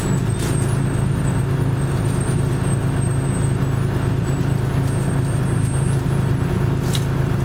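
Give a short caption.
The two-stroke Detroit Diesel 6V71N V6 of a 1982 GMC New Look "Fishbowl" transit bus running, heard from inside the cabin as a loud, steady drone.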